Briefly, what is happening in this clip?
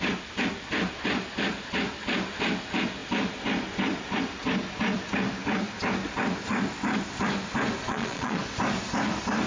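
Steam locomotive GWR 7828 Norton Manor, a two-cylinder Manor-class 4-6-0, working steam as it approaches, with a steady rhythm of chuffing exhaust beats and hissing steam. The beats grow steadily louder as it nears.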